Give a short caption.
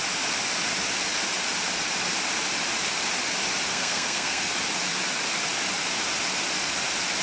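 Waterfall on a mountain stream, water rushing steadily over rocks.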